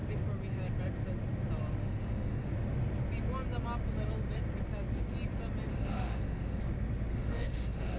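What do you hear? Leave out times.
Semi-truck diesel engine and road noise droning steadily inside the cab at highway speed, with a person's voice talking over it on and off.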